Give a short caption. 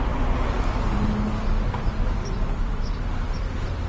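Outdoor street noise: a steady low rumble of passing traffic with a general hum of the town street.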